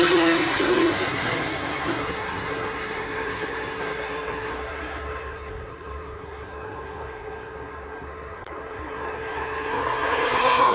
Brands Hatch GP Circuit, West Kingsdown, Longfield, UK - british superbikes 2004 ... supersports ...
british superbikes 2004 ... supersport 600s qualifying one ... one point stereo mic to minidisk ...
19 June